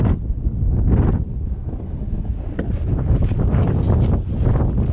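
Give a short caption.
Wind blowing across the camera's microphone.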